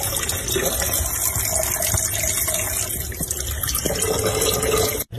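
Kitchen tap running a thin, steady stream of water that splashes onto a cat's head and into a steel sink. The sound cuts off abruptly near the end.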